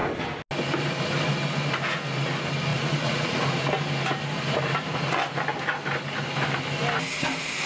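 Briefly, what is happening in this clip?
Tank steam locomotive standing with steam hissing steadily, over a low hum and light knocks and clicks from the cab.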